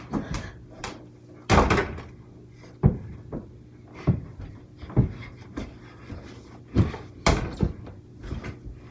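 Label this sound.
basketball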